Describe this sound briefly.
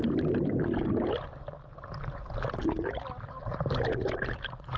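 Sea water splashing and gurgling right at a camera held by a scuba diver at the surface in choppy water.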